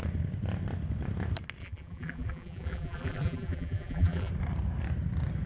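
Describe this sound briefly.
Dirt bike engine running at low speed on a rough wooded trail, with frequent knocks and clatter from the bike over the terrain.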